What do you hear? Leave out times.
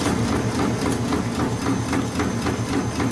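High-speed radial wire spot welding machine for fan guards running, a rapid, even mechanical clatter as it welds the radial wires to the inner ring.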